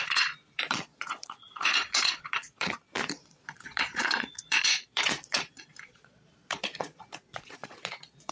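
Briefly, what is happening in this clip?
A metal spoon clinking and scraping in a plastic tub as half-roasted nakhumad lumps are dropped in and stirred through a thick paste.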